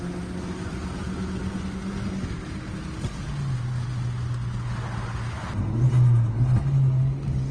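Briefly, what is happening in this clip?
Audi S3 replica's 1.8T turbocharged four-cylinder engine running on the move.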